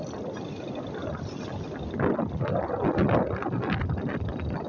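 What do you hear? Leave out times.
Running noise of a moving vehicle heard from on board: engine and road noise that swells and falls irregularly, opening with a loud rush.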